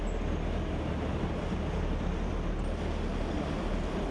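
Steady road traffic and engine noise, heaviest in the low bass, with no distinct events.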